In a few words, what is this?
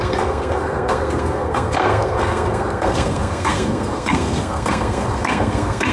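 ratchet wrench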